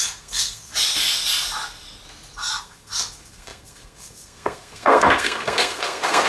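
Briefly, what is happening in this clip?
Metal cookware and gear clinking and knocking.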